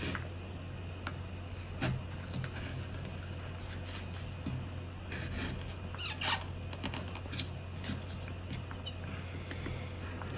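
Craft-knife blade scraping and cutting into a stiff cardboard tube. The strokes are scattered and scratchy, with a sharper click about seven and a half seconds in.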